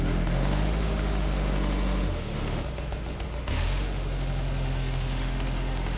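Engine running steadily, its sound dropping in level about two seconds in and picking up again about a second later.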